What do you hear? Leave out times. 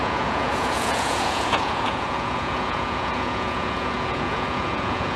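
Fire engines idling.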